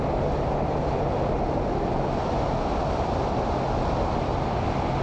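A bass boat's outboard motor running steadily at cruising speed. A constant low hum sits under a loud, even rush of wind and water.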